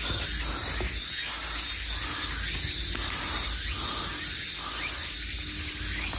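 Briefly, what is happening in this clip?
A hiker's footsteps on a hillside trail going downhill, irregular and soft.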